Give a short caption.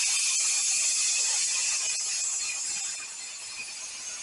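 Compressed-air upholstery spray gun spraying adhesive in a loud, steady hiss.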